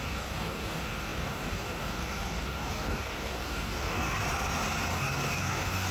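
A vehicle engine running steadily with a low hum, growing louder about four seconds in.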